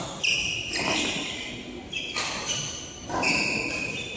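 Badminton rackets striking shuttlecocks, about five sharp hits at irregular intervals of roughly a second, each ringing briefly in the echoing hall.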